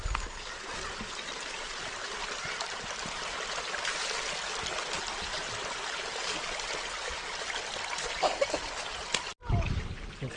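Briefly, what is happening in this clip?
Steady rush of water.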